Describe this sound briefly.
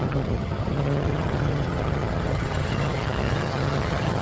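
Motorbike engine running at a steady cruise, with wind and road noise from the moving bike.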